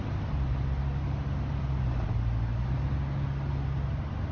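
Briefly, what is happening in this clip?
Steady low engine-and-road drone heard inside a moving vehicle's cab on a wet highway.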